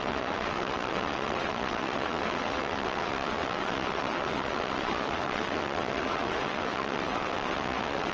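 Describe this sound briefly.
Mountain-stream waterfall cascading over rock ledges into a pool: a steady, even rush of falling water.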